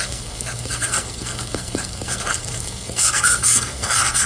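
Marker pen writing on a bento box lid: faint, short scratchy strokes, sparse at first and coming thicker in the last second and a half.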